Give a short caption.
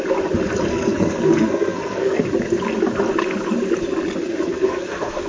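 Scuba regulator exhaust bubbles heard underwater.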